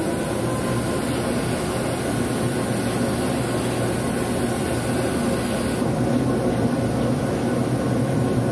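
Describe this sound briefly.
Vertical turning lathe's table drive spinning up.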